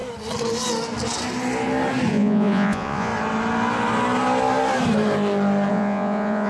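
Renault Clio rally car accelerating flat out, engine pitch climbing and dropping at two upshifts, about two and four and a half seconds in, then holding high as the car passes close by.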